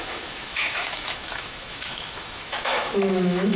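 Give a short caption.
Scattered small clicks, scrapes and rustles of objects being handled among debris.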